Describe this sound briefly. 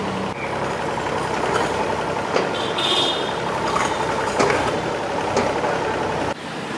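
Kobelco mini excavator's diesel engine running steadily.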